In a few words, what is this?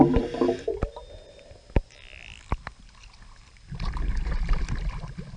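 scuba bubbles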